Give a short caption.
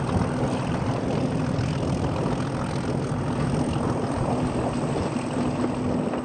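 British Rail Class 31 diesel locomotive 31452 running with a train, heard from the open window of the carriage behind. Its English Electric V12 engine gives a steady drone over continuous wheel-on-rail noise.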